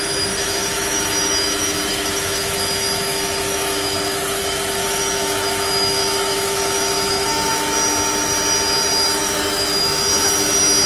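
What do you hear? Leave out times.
Four-head CNC nesting router (Holztek R1325-R4) cutting a wood-grain panel: the spindle gives steady whine tones over a continuous hiss of cutting and dust extraction.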